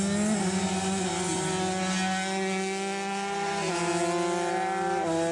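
Two-stroke 125 cc underbone race motorcycle engine running hard at high revs, its pitch dropping in short steps about four and five seconds in.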